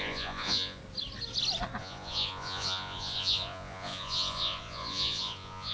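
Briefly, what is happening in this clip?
Farmyard poultry calling: a continuous run of short high chirps and peeps, mixed with clucking calls.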